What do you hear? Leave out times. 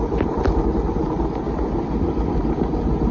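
Motorcycle engine running steadily during a ride, a low rumble.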